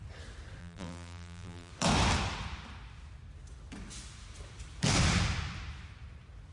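Two loud slaps of aikido breakfalls, a body hitting the tatami mats as it is thrown, about three seconds apart, each echoing briefly through the hall. A lighter knock comes about a second before each.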